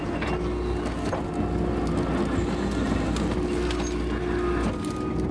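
Case TV450 skid steer running with its Fecon forestry mulching head, heard from inside the cab: a steady diesel-and-hydraulic drone with a held tone, broken by scattered light clicks and knocks.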